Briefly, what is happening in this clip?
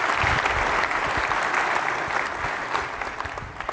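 Large audience applauding.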